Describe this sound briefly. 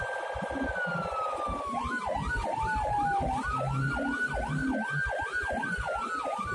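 Ambulance siren wailing from the responding vehicle: each cycle rises quickly, holds.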